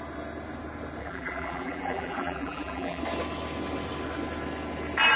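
Horizontal directional drilling rig running steadily, its engine and hydraulics giving an even drone. About five seconds in comes one short, loud, sharp noise.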